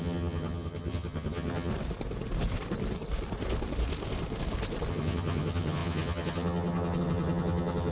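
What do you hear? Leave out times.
Bell 212 HP helicopter running on the ground on its Pratt & Whitney PT6T-3 Twin-Pac turboshaft engines: a steady turbine whine over the heavy rotor noise.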